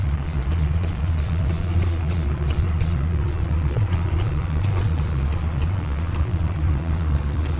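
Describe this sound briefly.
Hair-cutting scissors snipping hair held over a comb, a run of short sharp clicks, over a steady high, rapidly pulsing insect trill and a low background rumble.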